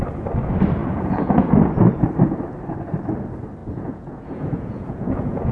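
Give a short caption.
Thunderstorm.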